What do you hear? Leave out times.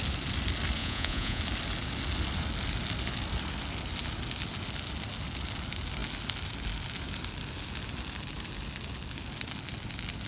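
Christmas tree bonfire burning: a steady rushing hiss of flame that slowly fades as the fire dies down.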